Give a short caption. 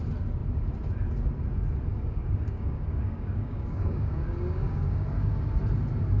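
Scania DC09 five-cylinder diesel engine of a Scania K280UB city bus, heard from inside the bus as it drives. A steady low drone runs under higher whining tones that rise and fall.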